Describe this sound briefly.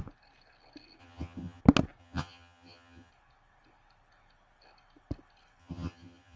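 Scattered, irregular clicks and light knocks from handling a computer's mouse and keyboard.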